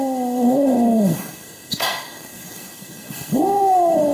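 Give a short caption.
Domestic cat yowling: two long, drawn-out yowls.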